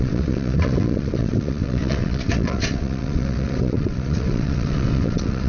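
Heavy construction machinery's diesel engine running steadily with a low rumble while a concrete sheet pile in its steel frame is lifted on the crane cable, with a few light metallic clinks about a half to two and a half seconds in.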